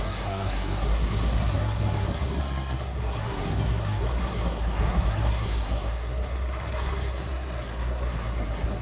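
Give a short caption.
Fuso dump truck's diesel engine running, its revs rising and falling as the hydraulic hoist raises the loaded tipper bed to dump soil.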